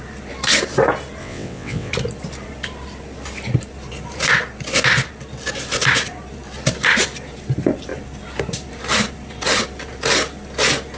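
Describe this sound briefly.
Kitchen knife slicing raw potato into French fry strips on a wooden cutting board.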